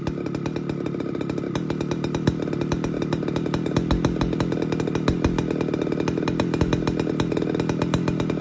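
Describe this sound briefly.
Power Bee 820 single-cylinder two-stroke engine, big-bore kitted to 140cc, running steadily.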